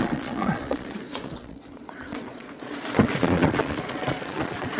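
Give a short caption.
Footsteps and rustling, crunching through dry grass and brush, as a scooter with its engine off is pushed along an overgrown dirt path.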